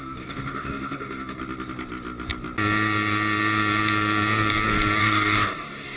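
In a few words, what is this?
quad bike engine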